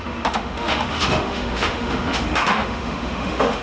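Stainless steel bowls clinking and knocking against each other and the big mixing bowl as spicy noodles are tossed and portioned by hand, about a dozen irregular clanks over a steady low rumble.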